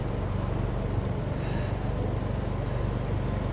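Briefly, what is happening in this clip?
Steady street traffic noise from motorbikes and bicycles passing on a narrow road, over a constant low hum.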